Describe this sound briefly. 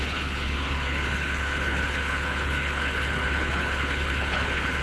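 Finlay 683 Supertrak tracked mobile screen running, its Deutz turbo diesel engine and vibrating screen box making a loud, steady low drone.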